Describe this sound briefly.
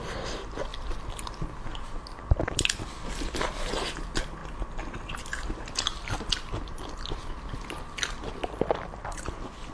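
Close-miked biting and chewing of sauced pig skin: irregular clicks, crunches and wet mouth sounds as it is bitten off and chewed.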